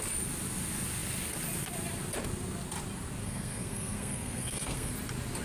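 Diesel coach engine idling steadily, with several sharp clicks and knocks over it.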